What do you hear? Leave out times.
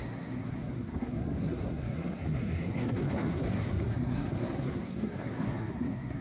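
Wind buffeting the microphone over choppy sea water, with waves splashing and lapping; a rough rumble that swells and eases irregularly.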